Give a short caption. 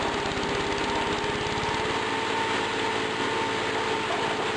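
Mangosteen-peel crushing machine running steadily on its 8 HP diesel engine and V-belt drive while it chops dried mangosteen peel into coarse granules. The sound is a loud, even mix of engine and grinding noise with a faint steady whine.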